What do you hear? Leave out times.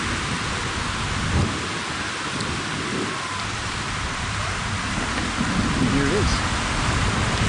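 Steady wash of surf breaking on a sandy beach, with wind rumbling on the microphone.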